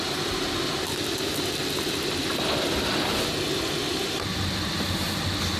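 Hot water poured from a gooseneck kettle into a mug over a tea bag, a soft splashing trickle swelling in the middle, over a steady low hum; a single sharp click follows a little later.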